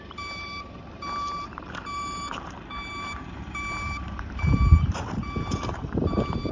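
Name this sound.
reversing alarm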